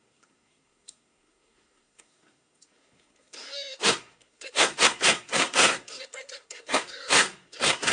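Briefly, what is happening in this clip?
Clusters of loud, sharp metallic knocks and clatter from the stuck head of a Makita TD021D driver being worked on with a spanner clamped over a leather pad.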